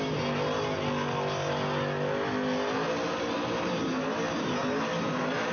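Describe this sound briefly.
Fourth-generation Chevrolet Camaro doing a sustained burnout: its engine is held at high revs, the pitch rising and falling as the throttle is worked, while the rear tyres spin and screech on the pavement.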